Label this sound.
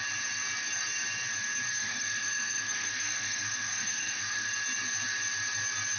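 lathe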